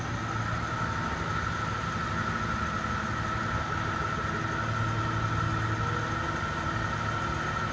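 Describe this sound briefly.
Truck-mounted crane's engine running steadily while the crane works a concrete wall panel.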